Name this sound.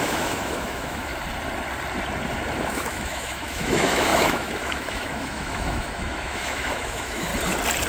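waves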